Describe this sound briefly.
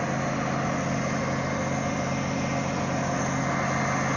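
John Deere riding lawn mower's engine running steadily as the mower is driven across the lawn.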